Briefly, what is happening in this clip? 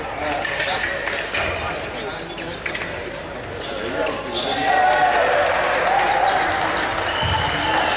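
Fencers' footwork on the piste: shoes thudding and squeaking in quick, irregular steps, with scattered light clicks, over the murmur of voices in a large hall.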